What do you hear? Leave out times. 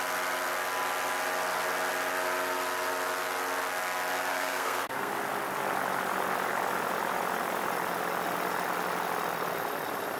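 Paramotor engine and propeller idling.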